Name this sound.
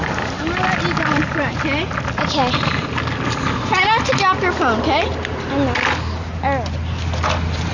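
skateboard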